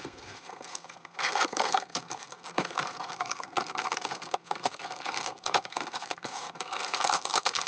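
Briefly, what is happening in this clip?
Packaging being torn open by hand: scissors snipping and tearing through packing tape and a cardboard box.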